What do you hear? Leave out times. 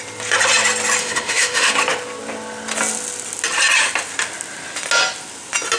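A metal spatula scraping and sliding under pancakes on a nonstick electric griddle as they are flipped.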